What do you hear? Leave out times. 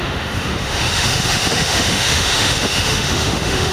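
Amtrak Capitol Corridor bi-level passenger train passing on the levee track.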